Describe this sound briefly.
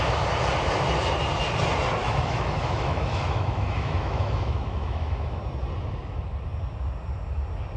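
Airbus A321 jet engines at takeoff thrust as the airliner rolls down the runway, over a deep rumble.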